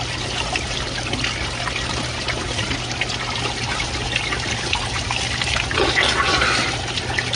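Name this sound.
waterfall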